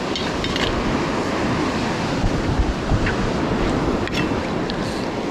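Waves breaking on the beach, with wind buffeting the microphone and a few light clicks scattered through.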